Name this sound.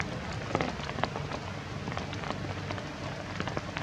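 rain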